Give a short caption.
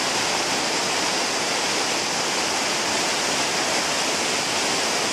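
Rushing water of a shallow river spilling over small waterfalls and rocky cascades, a steady, unbroken rush.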